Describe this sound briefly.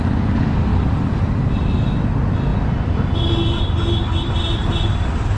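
City road traffic: a steady rumble of engines and tyres.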